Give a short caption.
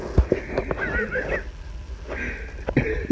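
A cat moving around inside a fabric carry bag: rustling and several soft knocks and thuds.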